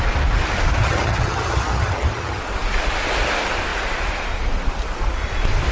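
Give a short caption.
Wind blowing across the microphone.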